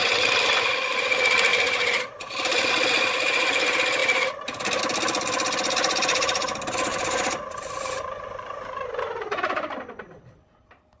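A hand-held turning tool cuts a spinning wooden vase blank on a wood lathe: a loud, steady rasping scrape with the motor's hum underneath, broken by two short pauses. About seven and a half seconds in, the cutting stops, and the lathe then winds down with its hum falling in pitch.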